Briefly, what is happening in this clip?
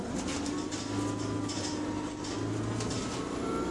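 Inside the saloon of Go-Ahead London bus SE62.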